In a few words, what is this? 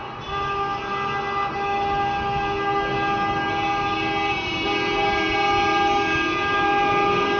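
car horn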